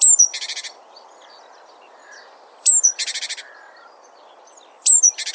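A bird calling three times, about two and a half seconds apart: each call is a thin, very high falling note followed by a short, dry rattling chatter. A faint steady outdoor hiss lies underneath.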